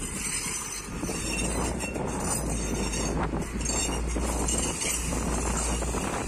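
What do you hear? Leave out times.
Diesel multiple unit built by CSR passing close by, its diesel engines running and wheels rolling on the rails.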